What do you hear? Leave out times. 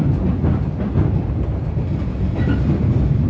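Cabin of a 415 series electric train running along.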